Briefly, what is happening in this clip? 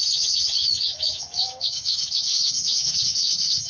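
Bird-lure recording of many small birds calling together: a dense, continuous mass of high-pitched chirps and rapid trills, with a few fainter, lower notes scattered through it.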